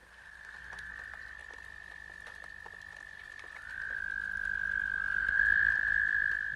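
Chorus of calling frogs, a steady high-pitched trill that swells about halfway through and fades out near the end.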